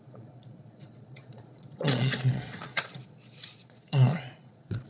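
A man drinking from a bottle, then two loud breathy vocal sounds after the swig, about two and four seconds in, with a few shorter ones after.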